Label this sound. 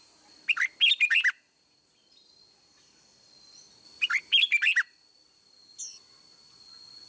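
bulbul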